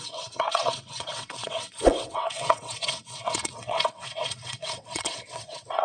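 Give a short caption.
Stone roller of a shil-nora grinding stone rubbed back and forth over chilies on the flat stone slab: a repeated rasping scrape of stone on stone as the chilies are ground to a wet paste.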